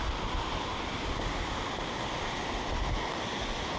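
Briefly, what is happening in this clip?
Waterfall rushing steadily.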